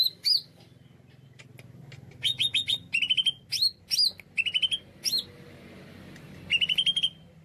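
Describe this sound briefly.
Caged male cucak ijo (green leafbird) singing at full volume (gacor): short rising whistled notes and quick chattering runs.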